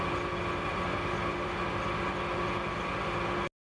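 Metal lathe running with the chuck spinning while a boring insert takes a light cut inside a thin-walled part, a steady machine hum of several tones over an even low pulse. The sound cuts off suddenly about three and a half seconds in.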